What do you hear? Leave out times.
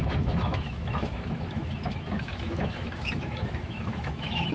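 A lowered Toyota Kijang Kotak running slowly over a rutted dirt track, heard from inside the cabin: a steady low engine and road rumble with repeated knocks and rattles from the body and suspension over the bumps.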